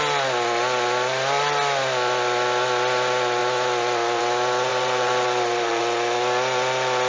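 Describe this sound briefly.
Scheppach 56cc two-stroke petrol chainsaw at full throttle cutting through a 10-inch softwood log, the engine note held steady under load.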